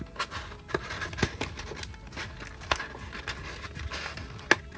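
Foil booster packs being handled and pulled out of a cardboard Pokémon booster box: light rustling with a few sharp clicks.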